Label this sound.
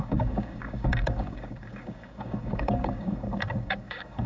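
go-kart handling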